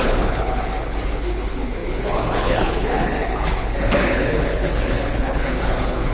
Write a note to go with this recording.
Voice conversations between staff, Construction workers are arranged exhibition, the third floor, The museum exhibition is arranged, Binaural recording, Zoom H6+ Soundman OKM II (Power Station of Art 20131201-1)